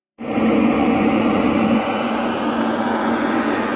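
Steady mechanical drone with a low hum, a little louder for the first two seconds and then settling.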